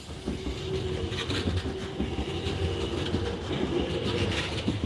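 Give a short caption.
Tokyo Metro 10000 series electric train passing at close range, a heavy rumble with wheels clacking over the rail joints.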